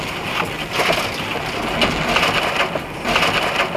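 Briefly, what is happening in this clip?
Ice-coated tree branches brushing and scraping over a truck's windshield and cab, crackling with sharp snaps of breaking ice.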